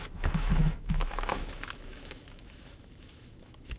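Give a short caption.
Block of gym chalk being crushed and crumbled.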